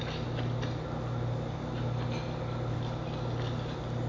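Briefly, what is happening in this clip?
Close-miked eating sounds: chewing, and fingers picking rice off a plate.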